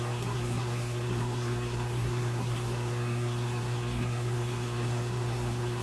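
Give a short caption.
Aquarium filter water trickling and splashing steadily into the tank, with small drips and ticks, over a steady low hum.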